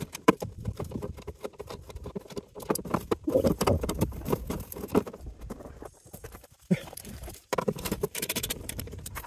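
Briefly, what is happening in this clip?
Irregular clinks, knocks and scrapes of bolts and the thin plastic factory skid plate being worked loose from underneath a CFMoto UForce 600.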